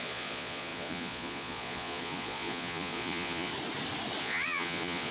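Steady rush of a tall waterfall. About four and a half seconds in, a brief high animal call, a short cry that rises and falls, stands out above it.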